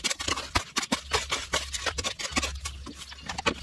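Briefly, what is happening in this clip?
A shovel scraping and chopping through concrete mix in a plastic mixing tub, in quick, irregular strokes.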